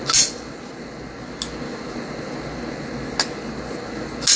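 Kubey Drake folding knife flipped open on its ball-bearing pivot, the blade snapping into lock with two sharp clicks about four seconds apart, with two fainter clicks between them as the blade is worked closed.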